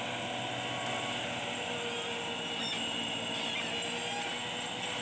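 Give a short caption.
Massey Ferguson tractor's diesel engine running steadily while it powers a tractor-mounted backhoe digging soil.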